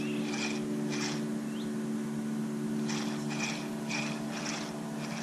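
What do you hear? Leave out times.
Spinning reel being cranked to retrieve a wobbler.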